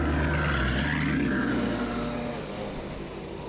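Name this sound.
car engine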